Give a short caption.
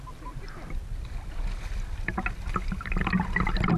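Water splashing and sloshing from swimmers jumping off a floating log into a lake.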